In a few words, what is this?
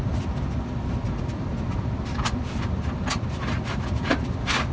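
metal clanking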